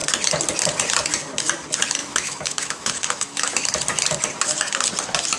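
Boiled potatoes being mashed by hand in a pot with milk: rapid, irregular clacks of the utensil striking the pot, several a second.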